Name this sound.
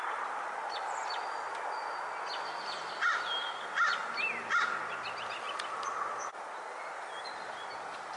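crow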